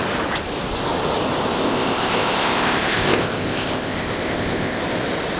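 Ocean surf washing and breaking in the shallow wash, a steady rushing noise, with wind rumbling on the microphone.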